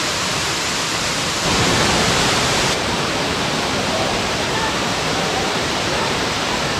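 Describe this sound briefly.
Tiered waterfall: water falling over rock steps in a steady rush.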